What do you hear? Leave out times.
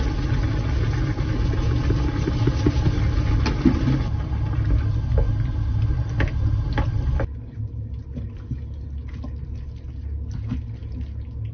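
Food sizzling and bubbling in a hot pan, with a few sharp clicks of metal tongs and kitchen scissors.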